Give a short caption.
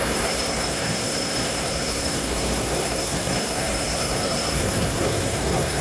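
Cockpit noise of a DHC-6-300 Twin Otter's Pratt & Whitney Canada PT6A turboprop engines running at low power on the ground: a steady drone and propeller beat with a high turbine whine.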